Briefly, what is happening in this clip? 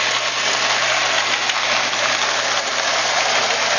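Lionel 2-4-2 toy steam locomotive running on three-rail track, pulling freight cars: the steady mechanical running of its electric motor and gears.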